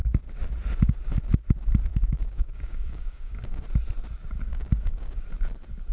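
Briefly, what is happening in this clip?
Snowboard riding over choppy, tracked snow: the board scrapes and chatters with many sharp knocks, under a heavy low rumble of wind buffeting the GoPro's microphone.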